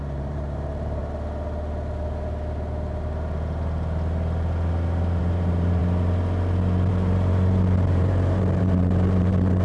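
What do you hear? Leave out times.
Light single-engine plane's piston engine and propeller, heard from inside the cockpit.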